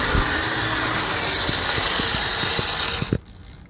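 HO scale Burlington Northern GP30 model diesel locomotive backing along the track: a steady electric motor whine with irregular clicks from the wheels on the rails, cutting off about three seconds in as the power is shut off and it stops. It is a used unit that runs a little rough.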